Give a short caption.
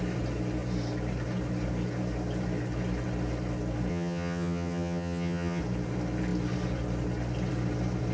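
Top-load agitator washing machine filling with water: the rush of incoming water over a steady hum from the machine.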